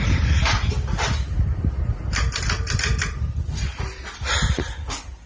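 Low rumble of air from a spinning ceiling fan buffeting the microphone held close beneath it. Irregular clicks and knocks run through it, thickest about halfway through.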